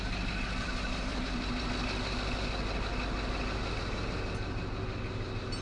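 Caterpillar D11 bulldozer's diesel engine running steadily, heard from up on the machine.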